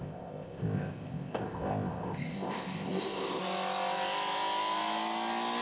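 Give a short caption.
Rally-prepared Citroën C2 hatchback engine revving hard and dropping back again and again as the car runs a tight slalom between cones. The tyres squeal at times.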